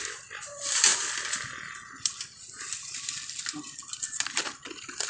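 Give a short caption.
Dry bamboo leaf litter and twigs rustling and crackling as someone works through it by hand, with many irregular small snaps.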